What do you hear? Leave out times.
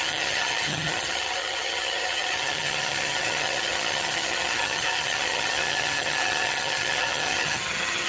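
Parkside PBSA 20-LI A1 20 V cordless drill boring into metal.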